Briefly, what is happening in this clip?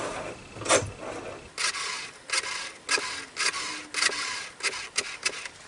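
Rotary dial of a 1960 Western Electric telephone being wound round by finger and spinning back, a run of short clicks and whirring turns as a number is dialed.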